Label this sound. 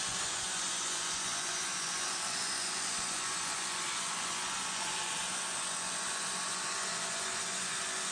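wood lathe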